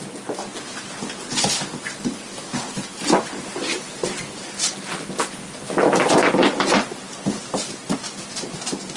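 Nearly five-week-old Golden Retriever puppies playing on a tile floor: scattered light clicks, scrapes and bumps, with a busier, louder stretch of scuffling about six seconds in.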